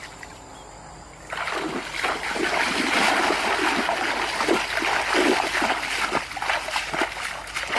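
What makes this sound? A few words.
water splashing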